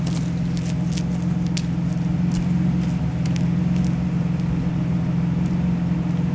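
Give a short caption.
A Megasquirt fuel-injected GM 3.1L V6 in a 1973 MGB GT, heard from some distance, idling steadily.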